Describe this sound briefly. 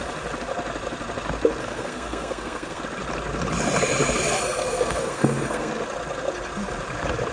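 Scuba diver breathing through a regulator underwater.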